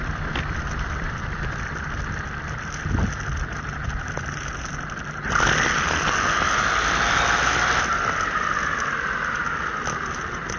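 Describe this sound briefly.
Electric drive motor and gearbox of a WLtoys 12628 6x6 RC truck whining steadily as it drives on asphalt.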